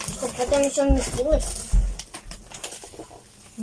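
Voices talking briefly in the first half, over the crinkle and rustle of plastic sweet wrappers and a foil snack bag being handled and opened: a run of small crackling clicks.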